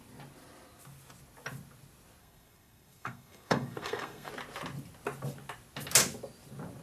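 Scattered metal clicks and clunks of lathe parts being handled and adjusted by hand, sparse at first and busier in the second half, with one sharp clack about six seconds in.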